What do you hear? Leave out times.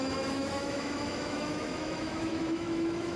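Electric multiple unit moving through the platform, its wheels rumbling on the rails.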